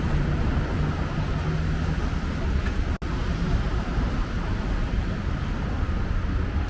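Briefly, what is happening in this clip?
Steady city traffic noise and street ambience, a continuous low rumble and hiss.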